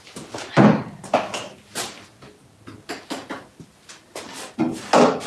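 Light knocks and clatter of painting supplies and a cup being handled and set down on a wooden workbench and cabinet. The loudest knock comes about a second in, and another near the end.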